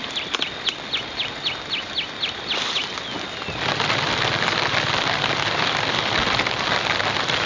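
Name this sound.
rain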